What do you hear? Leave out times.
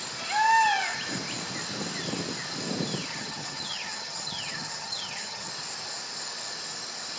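An evening insect chorus: a steady high drone with many short falling chirps.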